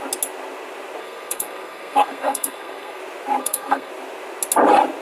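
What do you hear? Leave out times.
Computer mouse buttons clicking, several times, often in quick pairs or triples.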